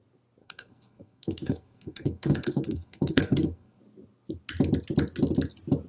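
Typing on a computer keyboard: a lone click, then two quick runs of keystrokes about a second apart.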